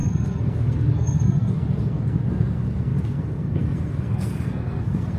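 City street traffic: a steady low rumble of vehicle engines close by, with two brief high squeals in the first second and a half.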